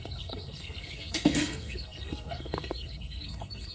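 A brief flurry of chicken wing flapping about one and a half seconds in. Around it are scattered high chirps and a few short clucks from the poultry flock.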